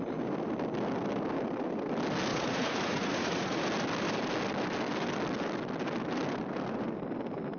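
Wind buffeting the microphone on an open moving vehicle, over the rumble of the vehicle and its tyres on the road. The wind grows louder and hissier about two seconds in and eases again after about six seconds.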